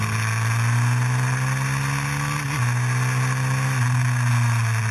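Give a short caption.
Honda CRF450X's single-cylinder four-stroke engine pulling hard up a twisty road, its pitch climbing under throttle and dropping sharply several times at shifts or roll-offs for the bends.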